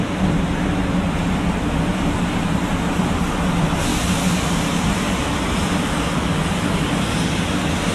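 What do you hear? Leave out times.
A 500 series Shinkansen train rolling slowly alongside the platform as it draws to a stop: a steady rumble of wheels and running gear.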